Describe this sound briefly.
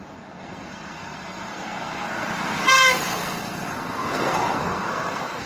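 Honda brush cutter's small engine running steadily.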